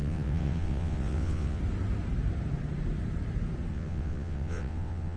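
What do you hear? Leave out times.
Dense city road traffic.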